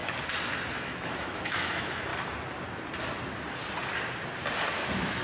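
Ice hockey play in a rink: skate blades scraping the ice in hissing surges every second or so, with thuds against the boards.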